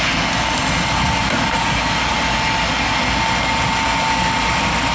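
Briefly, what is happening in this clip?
Sikama Falcon 8x10/C wafer machine running at temperature.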